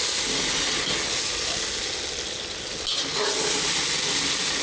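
Mushrooms sizzling in hot oil in a kazan as they are lifted out with a metal slotted skimmer. A steady frying hiss, with one sharp click about three seconds in and a brief louder sizzle right after.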